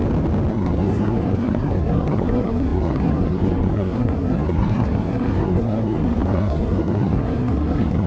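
Loud, steady cabin noise of an Airbus A320 on the runway early in its takeoff roll: the jet engines are running at high power, heard from a window seat behind the wing.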